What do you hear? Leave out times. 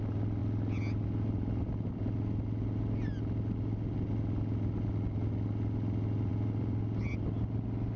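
Harley-Davidson V-twin motorcycle engine running steadily at a constant cruising speed.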